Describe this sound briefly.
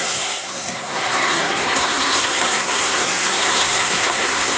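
Automatic aerosol-cap assembly machine running: a steady hiss-like machine noise.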